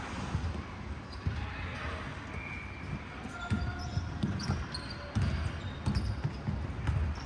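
A basketball being dribbled on a hardwood gym floor, repeated low thuds that come in a quick run in the second half, with brief high squeaks of sneakers on the floor, all echoing in a large hall.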